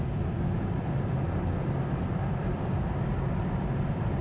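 Steady drone of engine and road noise inside the cabin of a 2002 Kia Carnival II diesel minivan coasting at road speed with the accelerator released, inside a road tunnel.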